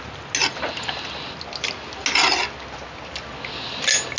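Metal spoon clinking and scraping against a glass blender jar while cooked chiles are spooned into it: about half a dozen short clinks and scrapes, the loudest about three and a half seconds in, one of them ringing briefly.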